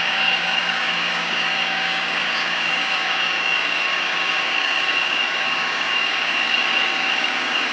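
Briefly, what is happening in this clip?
Model train running on a layout.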